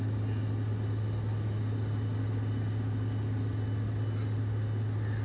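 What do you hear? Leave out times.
Steady cabin drone of a Bombardier CRJ-900 regional jet in flight after takeoff, its two rear-mounted turbofan engines and the airflow heard from inside the cabin. A strong, constant low hum runs under an even rushing noise.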